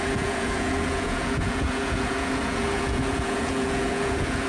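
A steady mechanical hum with a few faint taps.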